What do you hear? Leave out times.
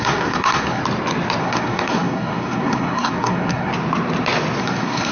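Wooden stir sticks scraping and tapping against plastic cups of thickening Jesmonite mix, with scattered light clicks and knocks as the cups are picked up and set down.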